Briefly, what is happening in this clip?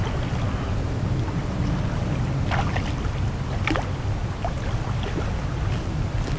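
Light splashing water and scattered faint clicks and knocks as a small channel catfish is reeled in to a rocky riverbank.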